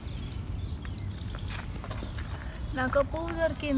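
A steady low rumble with a few faint clicks, then a woman starts speaking about three seconds in.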